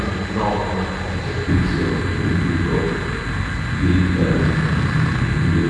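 Muffled, indistinct speech in a meeting room, with a faint steady high-pitched tone underneath.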